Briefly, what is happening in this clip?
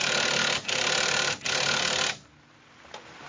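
Ryobi impact wrench running on an outer tie rod end nut in bursts.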